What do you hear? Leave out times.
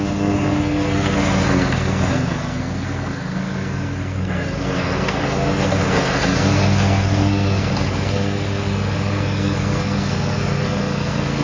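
Small petrol engine of a ride-on weed mower running steadily under load as it cuts fern undergrowth, its pitch sagging briefly a few times.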